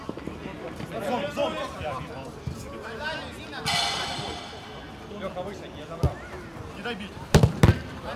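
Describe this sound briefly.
Players calling out on an outdoor five-a-side football pitch.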